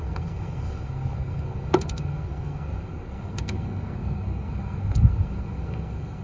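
A few short metallic clicks from a ratcheting socket driver as the distributor's mounting bolts are snugged up: three in quick succession about two seconds in, two more a second and a half later, and one near five seconds, over a low steady background rumble.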